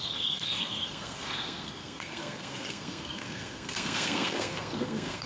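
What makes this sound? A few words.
ambience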